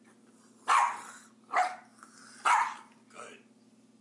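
A dog barking: three loud, short barks a little under a second apart, then a fainter fourth.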